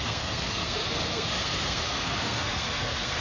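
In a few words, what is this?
rain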